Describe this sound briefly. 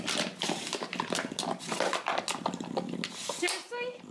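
English bulldog chewing and pawing at a plastic bottle, the plastic crackling and clicking irregularly.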